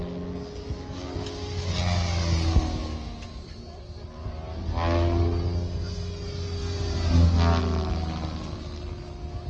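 XL Power Specter 520 radio-controlled aerobatic model airplane flying overhead, its motor and propeller making a steady drone that rises and falls in pitch and loudness. It swells three times, each time with a pitch glide, as the plane throttles through manoeuvres and passes by.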